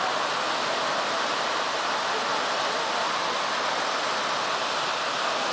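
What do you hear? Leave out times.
TEPO-AUTO TP901 tunnel car wash's drying blowers running steadily: a loud, even rush of air with a faint whine.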